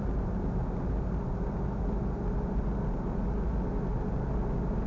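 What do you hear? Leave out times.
Steady engine drone and road noise heard from inside the cabin of a vehicle cruising at an even speed, loud and unchanging throughout.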